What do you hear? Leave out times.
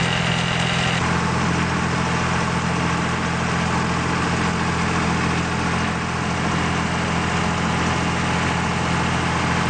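A boat's engine running steadily, a constant low hum of unchanging pitch.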